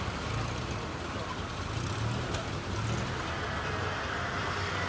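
Motor vehicle engines running steadily, a low rumble under outdoor noise.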